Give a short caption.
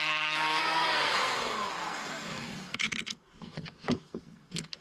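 Cordless circular saw running and cutting a board.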